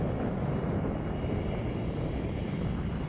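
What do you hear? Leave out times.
Rear-mounted turbofan engines of a twin-engine business jet running at taxi power: a steady rushing noise with a faint high whine.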